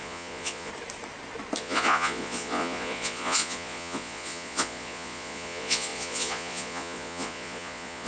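Thin origami paper being folded and creased by hand, with soft crinkles and scattered sharp crackles. A short rustle comes about one and a half seconds in, and the loudest crackle comes a little later.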